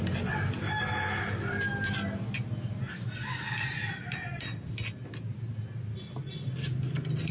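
A rooster crowing twice in the background, with small clicks and scrapes of a spoon stirring rice in a miniature metal pot over a steady low hum.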